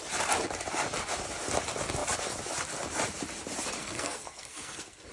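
Soft, irregular rustling and handling of a rolled poured-glue diamond painting canvas as it is rolled backwards to flatten it.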